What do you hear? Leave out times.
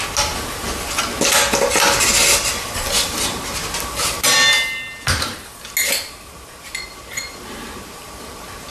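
Metal parts of a 1908 Testophone brass bulb horn clinking and knocking as they are handled and fitted together.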